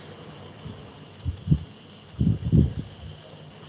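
Light, rapid clicking, about four or five small ticks a second, like keys or a pen tip tapping. A few dull low thumps come in the middle and are louder than the clicks.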